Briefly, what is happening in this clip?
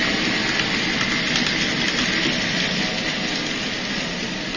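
N scale model train running on the layout track: a steady whirring hiss from the locomotive motors and the wheels rolling on the rails, with a few faint clicks, slowly fading as the train moves away.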